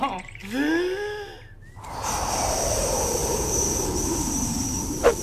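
A comic voice huffing and puffing in wavering, breathy bursts, then a long blowing gust of wind as the wolf blows the straw house down. The gust is a steady whoosh whose pitch slowly falls, with a thin high whistle over it, and a sharp click comes near the end.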